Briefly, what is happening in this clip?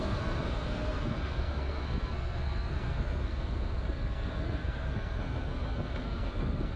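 Honda NC700X motorcycle's parallel-twin engine running at road speed, picked up by a bike-mounted action camera along with heavy wind rumble on the microphone. The engine note rises and falls a little a few times.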